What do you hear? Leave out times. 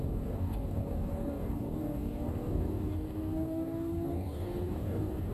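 Ruf CTR 'Yellow Bird''s twin-turbo flat-six, heard loud from inside the cabin at racing speed, its pitch climbing under acceleration and dropping with each gear change and lift. Several times a brief high whistle falls in pitch.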